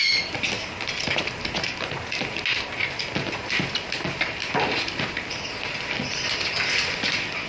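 A short parrot chirp right at the start, then scattered light taps and scratches of parrots' feet and beaks moving about on the bedding and a plastic cage tray, one tap a little louder under three seconds in.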